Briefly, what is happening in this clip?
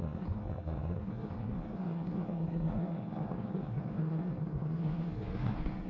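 Onboard running sound of an Isuzu Erga 2TG-LV290 non-step city bus, its four-cylinder diesel engine droning steadily while the bus drives.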